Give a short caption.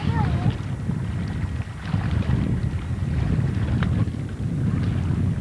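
Wind buffeting an outdoor camcorder microphone, a continuous uneven low rumble, with a few brief faint voices now and then.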